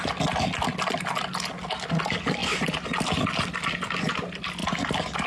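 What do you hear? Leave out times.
Dog eating water-soaked kibble from a bowl: a rapid, continuous run of wet crunching, chewing and lapping sounds.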